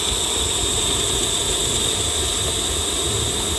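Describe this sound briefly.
Coal-fired live-steam garden-railway locomotive running past with a steady hiss of steam.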